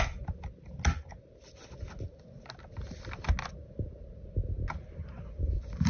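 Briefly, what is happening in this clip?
Hands handling a Vivitar 604 pocket film camera and its leather case: scattered rustling and scraping with sharp plastic clicks.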